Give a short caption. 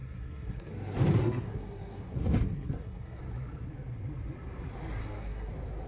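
Inside the cab of a GAZelle Next van moving slowly in traffic: a steady low engine and road rumble.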